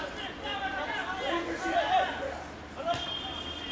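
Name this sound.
shouting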